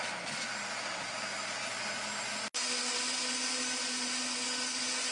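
Countertop blender running at speed, puréeing garlic, onion, herbs and water into a marinade: a steady motor whine with the churn of the blades. It breaks off for an instant about halfway through, then carries on at a slightly higher, steady pitch as the mixture turns smooth.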